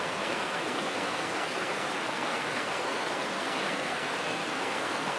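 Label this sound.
stream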